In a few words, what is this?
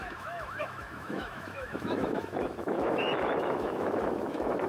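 shouting crowd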